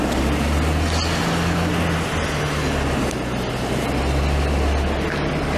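Diesel engine of a wheel loader with a snowblower attachment running in the street, a steady low drone whose pitch shifts a little as the load changes, under a broad rushing noise.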